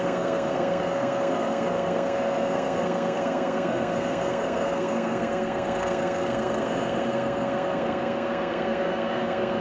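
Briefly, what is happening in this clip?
Bridgeport milling machine running a 10 mm end mill through a mild steel plate to cut a pocket: a steady machining drone with a constant whine, unbroken throughout.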